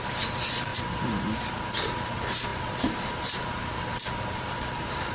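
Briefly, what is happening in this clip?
Hands slapping, tapping and brushing against each other and against a shirt during sign language.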